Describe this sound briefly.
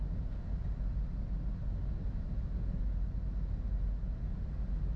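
Northstar commuter train running along the track.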